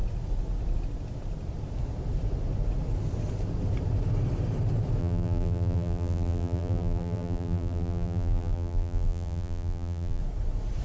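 Car driving, heard from inside the cabin: a steady low rumble of engine and road noise that grows a little louder through the middle.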